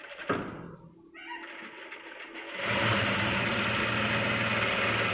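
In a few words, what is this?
sewing machine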